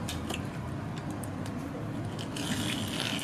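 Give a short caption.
Nagoya-style eel knife splitting an eel on a wooden cutting board: light taps and clicks of the blade and fish against the board.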